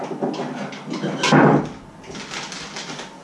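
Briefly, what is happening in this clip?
Kitchen handling sounds.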